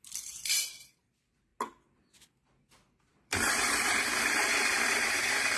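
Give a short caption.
A few light clicks and knocks from handling.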